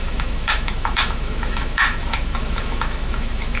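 Fingernails picking at the tape on a plastic powder blush case to open it: a few sharp clicks, three clearer ones in the first two seconds, with fainter ticks between.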